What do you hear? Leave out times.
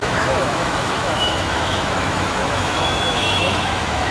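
Outdoor street ambience: a steady wash of road traffic noise with indistinct murmuring voices of people nearby, no single sound standing out.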